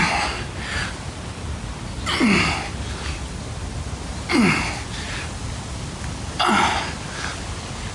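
A weightlifter's forceful exhalations, a short voiced sigh-grunt falling in pitch, one on each repetition of a 150 kg Romanian deadlift. They come four times, about two seconds apart, with the strain of the lift.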